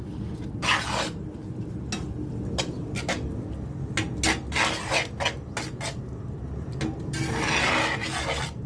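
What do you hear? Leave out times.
A utensil stirring and scraping scrambling eggs in a cast-iron skillet, in irregular strokes with a light sizzle, over a steady low hum.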